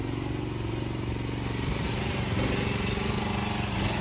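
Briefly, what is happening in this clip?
Dragon PB1000 tracked power barrow's small petrol engine running steadily as the machine drives along with a bucket full of soil.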